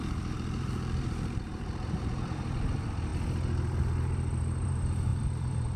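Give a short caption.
A vehicle engine running steadily: an even low drone, heard from inside the cab.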